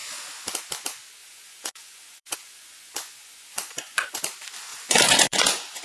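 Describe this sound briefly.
Typing on a computer keyboard with mouse clicks.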